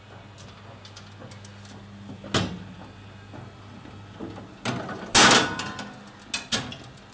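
Baumkuchen oven machinery: a low steady hum that fades about two and a half seconds in, then a series of metal knocks and one loud scraping slide about five and a half seconds in.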